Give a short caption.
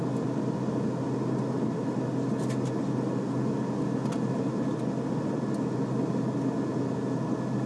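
Twin turboprop engines and propellers of a Beechcraft King Air B200, heard from inside the cockpit, running steadily at low power during the landing rollout and taxi.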